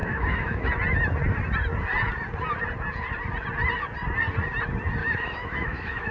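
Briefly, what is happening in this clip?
A large flock of snow geese flying overhead, many birds calling at once in a dense, continuous, high-pitched honking chatter over a low rumble.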